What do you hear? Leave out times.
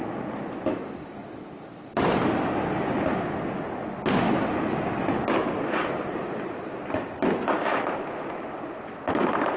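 Aerial fireworks bursting one after another, each sharp bang trailing off in echo.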